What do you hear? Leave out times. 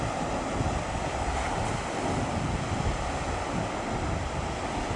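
Sea surf.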